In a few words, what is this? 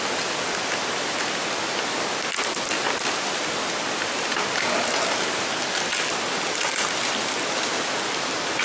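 plastic wrapping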